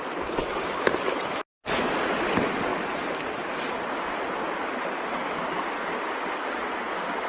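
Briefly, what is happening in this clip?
Shallow creek flowing over rocks: a steady rush of running water.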